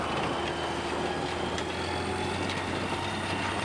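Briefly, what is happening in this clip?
Belarus MTZ 3022 tractor's diesel engine running steadily under load while pulling a disc harrow: a constant low drone with a whine on top that drifts slightly in pitch.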